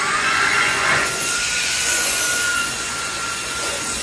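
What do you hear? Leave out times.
Halostar cordless stick vacuum switched on.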